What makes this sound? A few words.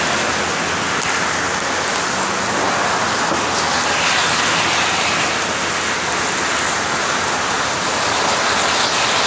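rain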